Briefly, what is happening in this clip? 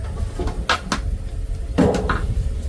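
Irregular knocks and clatters, about a dozen scattered through.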